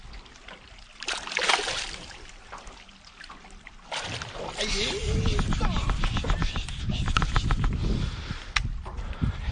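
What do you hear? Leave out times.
Water splashing as a hooked fish thrashes at the surface and is scooped into a landing net beside a boat.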